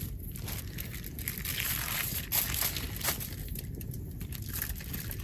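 Aluminium foil and plastic wrap crinkling and rustling as a raw whole chicken is handled and rubbed on them, in irregular crackles busiest around the middle. A steady low rumble runs underneath.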